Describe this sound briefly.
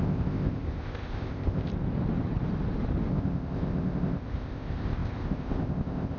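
Wind buffeting the microphone of a helmet-mounted GoPro in an open skeleton housing while cycling at race speed: a loud, steady low rumble.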